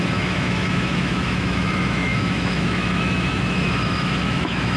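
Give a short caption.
A steady low mechanical drone, with faint thin whining tones held above it that drift slightly in pitch.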